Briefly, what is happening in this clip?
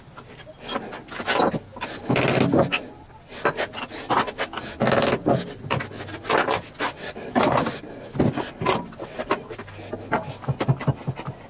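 Hand paint scraper dragged along a wooden board, stripping old paint in short, irregular scraping strokes with pauses between them.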